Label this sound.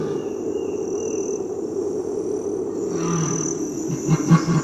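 jaguar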